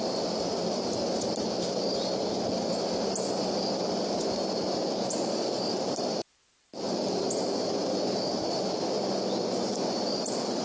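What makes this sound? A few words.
ambient noise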